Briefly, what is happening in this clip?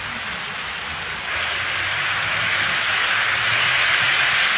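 HO scale model freight cars rolling on sectional track: a steady hiss of small metal wheels on the rails.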